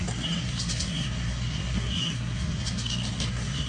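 A DJI T20P agricultural spraying drone's rotors hum steadily at a distance, under short insect trills that repeat about twice a second.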